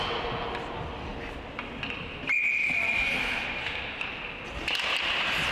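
Sports-hall game noise, then one long steady referee's whistle blast starting sharply about two seconds in and lasting a little over two seconds. After the whistle the general hall noise grows louder.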